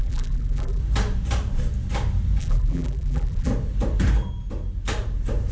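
Commercial kitchen clatter: irregular clinks and knocks of pans and utensils over a steady low rumble. A heavier thump about four seconds in is an under-counter cabinet door being shut.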